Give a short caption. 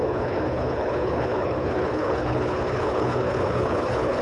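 Antonov An-12's four turboprop engines running loud and steady as the aircraft passes by on the runway, with a high whine over the propeller noise.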